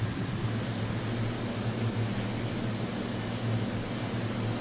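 Steady low machinery hum with an even hiss over it, typical of the refrigeration and ventilation equipment running in a seafood market with refrigerated display counters and live lobster tanks.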